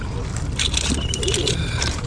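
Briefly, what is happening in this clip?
Scattered sharp clicks and scrapes of shoes and a knife against barnacle-covered shore rocks while gathering small mussels, over a steady low rumble of wind and water on the microphone.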